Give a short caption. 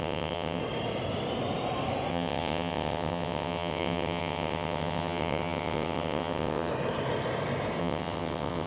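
Model freight train hauled by Conrail-liveried diesel locomotives running along a curved track.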